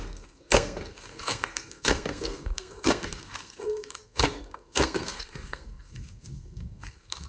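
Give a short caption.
Hands kneading, stretching and poking a thick glossy slime mixed with clay, giving irregular sticky pops, clicks and crackles as it is pulled and pressed.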